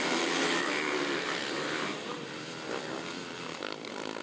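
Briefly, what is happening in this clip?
Several motocross dirt bikes racing past, their engines revving and changing pitch as the throttles open and close.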